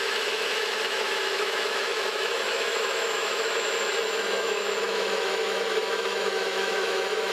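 Nutribullet personal blender motor running at a steady, unchanging pitch, blending a smoothie that is already smooth, with no crunching of ice left. It runs through without a break.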